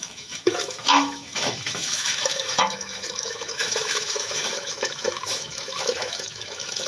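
Fresh milk pouring in a steady stream from a metal pail through a cloth-lined plastic strainer into a metal milk can. There is a sharp metallic clank with a brief ring about half a second in, and a smaller clank about two and a half seconds in.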